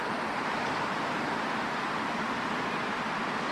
On Friday, September 9, 2022, at 12:00 pm, various church bells across the UK sounded off in tribute to the death of Her Late Majesty Queen Elizabeth ll, following her passing on September 8th, 2022.
The recording took place on the front lawn of the Lanyon Building, the main building of Queen’s University Belfast, which also brought its main flag down to half-mast position. Sounds of daily life can be heard, ranging from cyclists, pedestrians, motor and emergency vehicles, birds, pedestrian crossings, and other local sounds in the area.
The Church Bells were subtle and found gaps in the environmental soundscape to emerge and be heard. Each varied in duration, loudness, and placement in the listening experience. The bells mark a time of respect, change, and remembrance after a 70-year reign from the late Queen.
Ulster, Northern Ireland, United Kingdom, September 2022